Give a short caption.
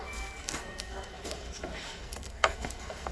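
Hands working on a mountain bike's cabling and remote-lockout parts: an irregular run of clicks, taps and rustles over a steady low hum.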